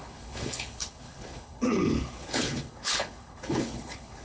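Rummaging through parts in a workshop: scattered light knocks and clunks, with a brief low grunt about two seconds in, the loudest thing.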